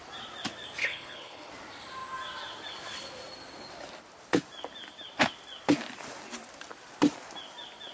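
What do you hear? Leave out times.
Blows of a long-handled blade chopping into the fibrous pith of a felled sago palm trunk.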